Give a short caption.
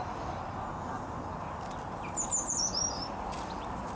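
Small birds chirping.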